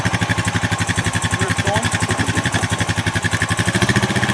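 ATV engine running with a fast, even beat, growing louder about four seconds in.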